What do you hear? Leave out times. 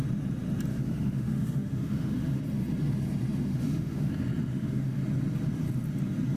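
A loud, steady low machine rumble with no change in pitch.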